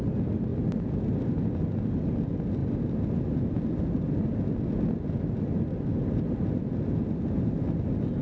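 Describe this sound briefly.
Cabin noise of an Airbus A320 on its take-off roll, heard from a seat over the wing: the engines at take-off power and the wheels rumbling on the runway make one steady, deep noise.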